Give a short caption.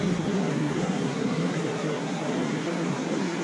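Steady hissing outdoor background noise.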